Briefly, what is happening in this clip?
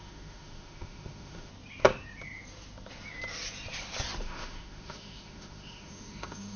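Small birds chirping and trilling in quick, high phrases throughout.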